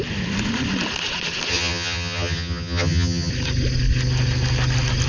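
Electric trolling motor on a bass boat switching on with a click about halfway through, then running with a steady hum and a thin high whine.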